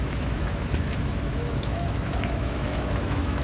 Kampung Lubok Buaya, Langkawi, Kedah, Malaysia - drone log 24/02/2013
Pantai Cenang, Langkawi, rain under big tree, ocean waves, distant traffic drone
(zoom h2, binaural)